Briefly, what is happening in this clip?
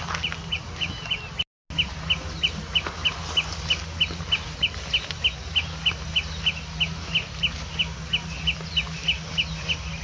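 Field wildlife.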